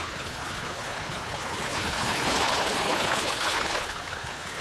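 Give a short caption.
Small Black Sea waves breaking and washing up a sandy, shelly beach.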